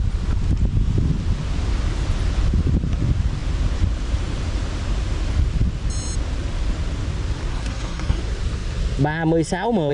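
Wind buffeting the microphone: a loud, steady, rumbling rush of wind noise, heaviest in the low end.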